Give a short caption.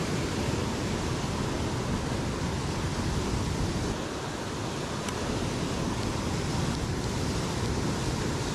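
Sea surf breaking and washing over a rocky shore in a steady rush.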